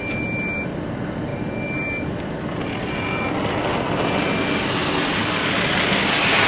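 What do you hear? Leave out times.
Automatic car wash heard from inside the car.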